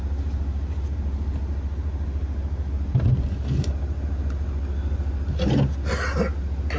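Aluminium cylinder head being flipped over on its metal head stands: a heavy clunk about three seconds in, then a few lighter knocks and rattles around six seconds, over a steady low hum.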